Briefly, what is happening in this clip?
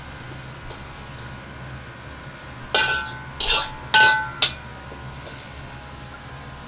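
Wok station in a restaurant kitchen: a high gas burner runs steadily.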